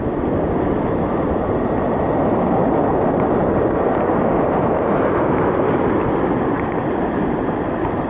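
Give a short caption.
Steady rush of water where river water runs out through a hand-dug channel in the sand bar blocking the river mouth, mixed with small waves breaking on the beach and wind on the microphone.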